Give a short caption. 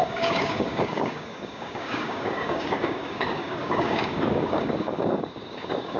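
Pesa Swing 122NaSF low-floor trams running past on street track, their wheels rumbling and clattering on the rails.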